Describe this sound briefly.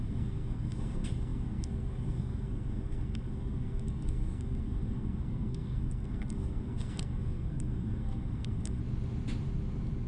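Steady low rumble with a hum, and scattered small clicks over it.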